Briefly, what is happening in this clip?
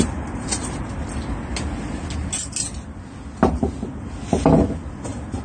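Scattered clicks, clinks and knocks of camping gear being handled.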